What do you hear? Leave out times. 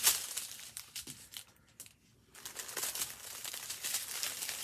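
Plastic film crinkling and rustling as a rolled diamond-painting canvas under its clear protective sheet is handled and smoothed out by hand.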